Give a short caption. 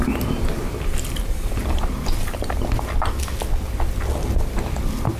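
Close-miked eating sounds from two people eating rice and curry by hand: chewing, crunching and wet mouth sounds.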